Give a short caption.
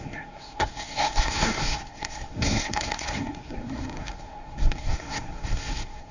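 Rustling and handling noises with two sharp clicks.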